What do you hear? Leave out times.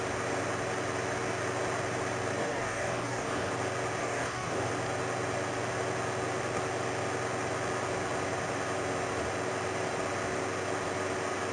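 Steady background hum and hiss, even throughout.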